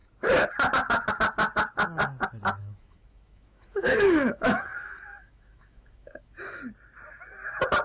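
Men laughing hard: a run of quick, rhythmic bursts of laughter, a louder burst falling in pitch about four seconds in, and more laughing near the end.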